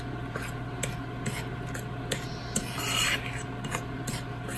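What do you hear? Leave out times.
Metal spoon stirring banana and egg batter in a ceramic bowl.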